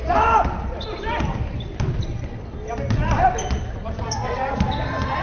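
Basketball dribbled on a hardwood gym floor, with short high sneaker squeaks and shouts from players and spectators.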